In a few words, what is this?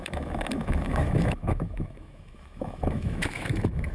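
river rapids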